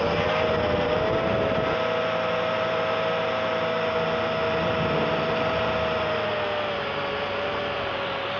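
Drone's electric motors and propellers spinning up with a brief rising whine, then running with a steady whirring hum as it climbs.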